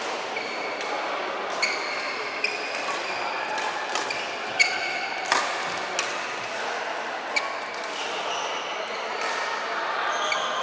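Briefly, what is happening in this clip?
Badminton rally.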